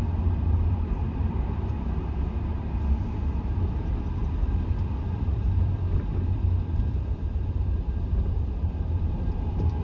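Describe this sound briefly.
Steady low rumble of a motor vehicle driving on city streets: engine and road noise, unchanging throughout.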